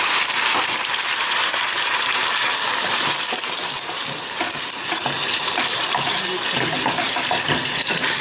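Chopped onion and tomato sizzling in hot oil in a stainless steel saucepan: a steady frying hiss, broken by the scrape and tap of a wooden spatula stirring, the taps more frequent in the second half.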